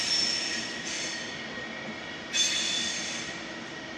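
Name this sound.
train wheels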